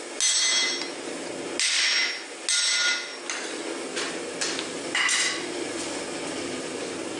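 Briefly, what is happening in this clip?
Hand hammer striking a handled square-faced set tool held on the red-hot steel of an axe blank on an anvil.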